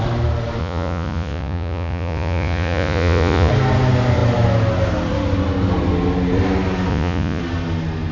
british motorcycle grand prix 2022 ... moto grand prix free practice two ... inside maggotts ... dpa 4060s clipped to bag to zoom h5 ...
England, UK, 5 August 2022